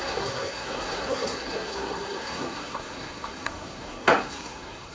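An electric power tool running with a steady high whine, slowly getting quieter, with a few light clicks and one loud sharp knock about four seconds in.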